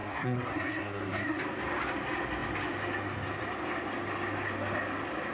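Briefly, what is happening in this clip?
Steady low background hum and rumble.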